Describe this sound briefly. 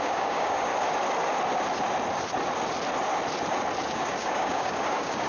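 Ordinary Thai train's passenger carriage running at speed on elevated track, heard from an open window: a steady rumble of wheels on rail.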